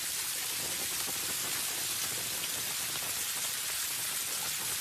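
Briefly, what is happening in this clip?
Water splashing steadily in a plastic paddling pool, churned up by a golden retriever playing in it.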